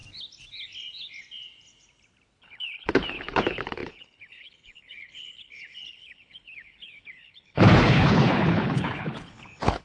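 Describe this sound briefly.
Birds chirping throughout.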